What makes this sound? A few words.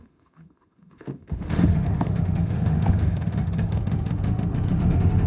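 outboard motor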